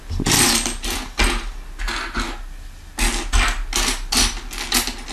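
Loose plastic Lego pieces clicking and clattering as they are handled and picked through, a string of short, sharp clicks and rattles at irregular intervals.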